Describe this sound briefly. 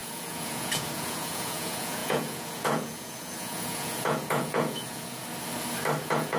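Heavy meat cleaver chopping a skinned chicken into pieces on a thick wooden chopping block: sharp chops in quick runs of two to five, with short pauses between.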